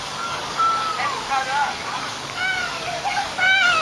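High-pitched voices calling out in short, wavering bursts over a steady background hiss, with no clear words.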